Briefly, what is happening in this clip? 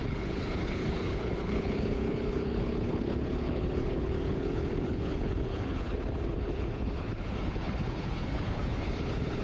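BMW G650 Xcountry's single-cylinder engine running while the motorcycle is ridden, its pitch climbing and dropping with the throttle, under a steady rush of wind and road noise.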